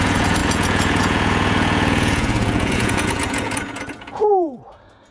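Four Predator 212 single-cylinder four-stroke go-kart engines running together, then shut off and winding down about four seconds in. Just after, a brief loud whoop falls in pitch.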